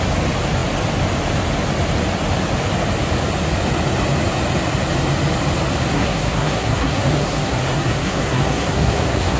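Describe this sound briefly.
Muddy, rain-swollen river water pouring over a low weir: a steady rushing noise with a strong low rumble.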